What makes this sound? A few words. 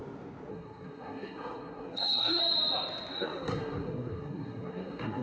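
referee whistle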